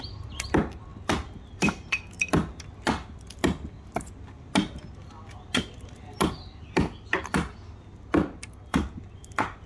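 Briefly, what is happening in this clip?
Hatchet chopping into wood.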